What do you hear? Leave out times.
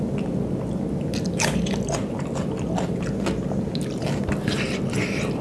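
Close-miked eating sounds: a man chewing and smacking his lips on hand-fed mouthfuls of rice mixed with dal and aloo chokha, with many short, sharp mouth clicks scattered over a steady low hum.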